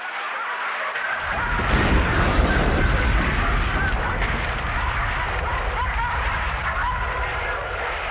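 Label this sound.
explosion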